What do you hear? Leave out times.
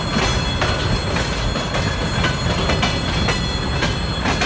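Freight train of container flatcars rolling past close by: a steady rumble of steel wheels on the rails, with irregular clacks as the wheels cross rail joints and a thin high wheel squeal.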